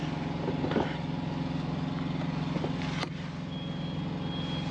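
Heavy truck diesel engine idling steadily, with one sharp knock a little past the middle. About two-thirds of the way in, a vehicle's reversing alarm starts beeping in short, high beeps.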